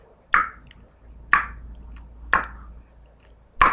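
Four sharp mouth clicks, about a second apart, each a short hollow pop made with the tongue, of the kind a dry mouth produces.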